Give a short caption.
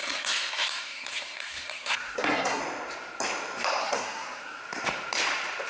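Table tennis rally: a plastic ball clicking sharply and irregularly off bats and the table.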